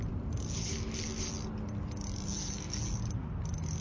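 Spinning reel being cranked to reel in a hooked fish: a steady mechanical whirr of the reel's gears, with a faint hum and a scraping sound that keeps breaking off.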